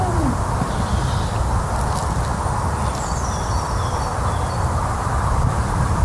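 Steady low rumble of wind on the microphone, with faint bird calls over it and a louder surge of rumble near the end.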